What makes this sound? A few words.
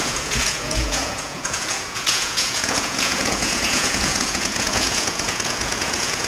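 airsoft gun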